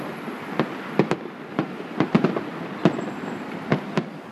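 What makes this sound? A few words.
fireworks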